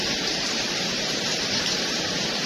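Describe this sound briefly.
Steady rushing noise of stormy weather, an even hiss with no single event standing out.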